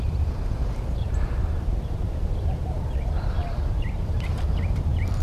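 Short bird chirps repeating, mostly in the second half, over a steady low rumble of wind on the microphone, with a few light clicks near the end.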